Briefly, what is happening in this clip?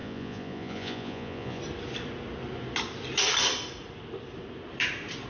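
Steel kitchen utensils clinking and clattering: a handful of separate knocks.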